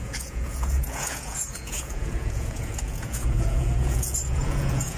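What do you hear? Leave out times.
Outdoor street sound from the field footage.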